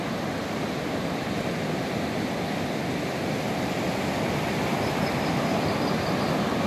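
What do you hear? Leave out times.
Ocean surf breaking and washing up a sandy beach: a steady rushing that swells and eases slowly.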